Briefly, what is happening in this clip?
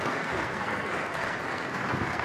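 Audience applauding.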